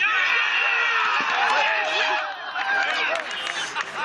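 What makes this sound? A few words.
crowd cheering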